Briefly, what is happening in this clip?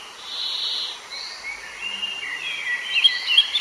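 Songbirds chirping and warbling in several separate stretches, cut apart by short silent gaps.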